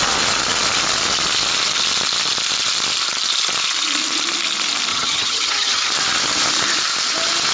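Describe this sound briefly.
Chopped garlic and onion frying in hot oil in a wok.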